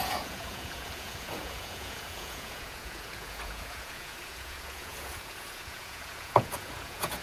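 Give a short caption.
Kitchen knife chopping fresh green onions and herbs on a wooden cutting board.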